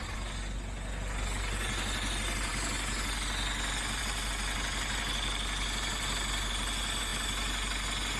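DAF LF diesel truck engine idling, with a steady hiss of air and AdBlue spraying from the open dosing pipe during a metering test. The hiss grows louder about a second in. It is the sign that the new AdBlue pump is dosing.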